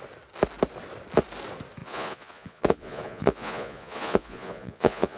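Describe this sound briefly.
Aerial fireworks bursting in rapid succession: dozens of sharp bangs, often in quick clusters, over a continuous crackle of glittering stars, with a few brief lulls.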